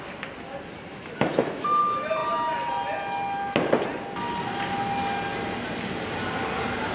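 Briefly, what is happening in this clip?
Railway station background noise.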